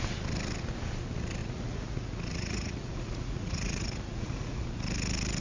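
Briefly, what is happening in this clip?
Domestic cat purring, faint and close to the microphone.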